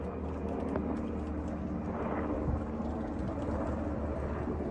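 Helicopter flying overhead, a steady low drone of engine and rotor.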